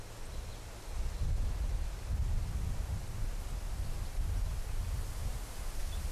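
Driver striking a golf ball off the tee: one sharp crack near the end. Wind rumbles on the microphone throughout.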